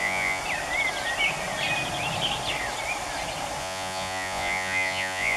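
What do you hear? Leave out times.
Birds chirping and calling in short bursts over a steady background noise.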